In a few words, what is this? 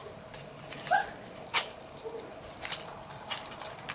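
puppy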